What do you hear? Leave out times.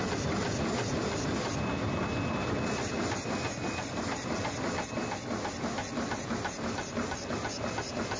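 Glue patch handle plastic bag making machine running at production speed: a fast, even mechanical clatter over a steady hiss.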